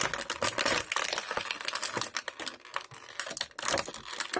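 Clear plastic blister tray of an action-figure package crackling and clicking in a rapid, irregular run as it is handled and pulled out of its cardboard box.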